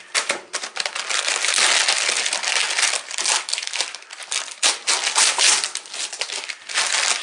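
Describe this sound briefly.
Plastic protective wrapping being pulled off a steel roof ridge cap and crumpled by hand: loud, irregular crinkling and tearing.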